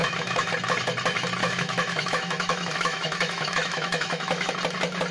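Naiyandi melam drums played in a fast, continuous roll of even strokes, over a steady low hum.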